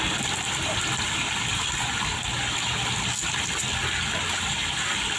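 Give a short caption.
Water splashing as a soapy dog is bathed: water poured from a plastic dipper over its back and hands scrubbing its wet, lathered fur, over a steady rush of water noise with a few light knocks.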